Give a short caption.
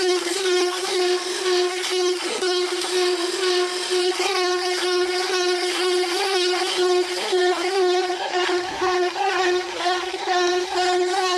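Six-inch straight-tooth slitting saw on a Kearney & Trecker No. 3H horizontal mill cutting through a cast iron bar, making a steady whistling tone that pulses in a regular rhythm. The noise is vibration, a harmonic set up by the full-width straight-tooth cutter rubbing its sides in the deep cut.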